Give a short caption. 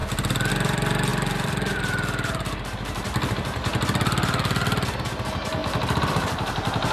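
Small motorcycle engine running close by, its pitch rising and falling several times as the throttle is worked to roll the front wheel over a keypad phone.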